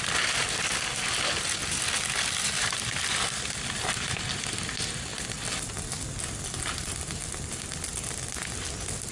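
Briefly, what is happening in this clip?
Open wood fire crackling and sizzling under a leaf-wrapped parcel, the scorching leaves popping with many sharp crackles over a steady hiss.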